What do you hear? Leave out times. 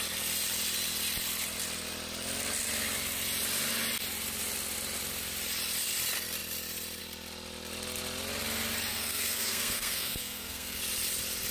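Brush cutter with a nylon-line trimmer head running and cutting grass. Its pitch rises and falls as the throttle is worked.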